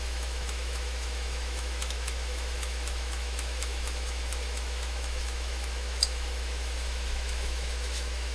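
Computer mouse clicking: scattered single sharp clicks, one louder about six and a half seconds in, as a font list is scrolled and a right-click menu opened. Under them runs a steady low hum.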